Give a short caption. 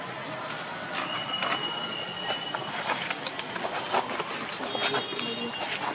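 A steady, high-pitched chorus of forest insects, a constant buzzing trill.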